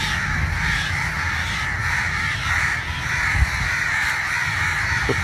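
House crow cawing while held in a person's hands.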